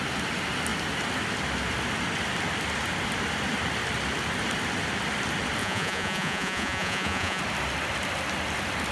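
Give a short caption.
Steady rain falling on the ground and concrete, an even hiss with scattered drop taps throughout.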